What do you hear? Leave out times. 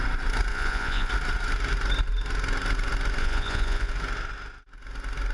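Go-kart engine running at speed on the circuit, its pitch drifting up and down with the throttle, under a constant rush of wind on the onboard microphone.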